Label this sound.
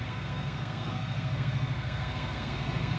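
diesel train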